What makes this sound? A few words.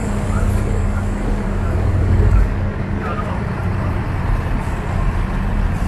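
vehicle engine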